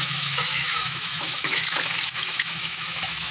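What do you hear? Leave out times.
Food frying in hot oil in a metal wok: a steady sizzle full of small crackles, with a spatula now and then stirring and scraping the pieces against the pan.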